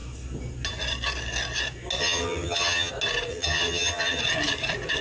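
A utensil stirring unflavoured gelatin into water in a bowl, dissolving it so no lumps remain. It starts about half a second in as a run of quick, irregular scraping and clicking strokes against the bowl.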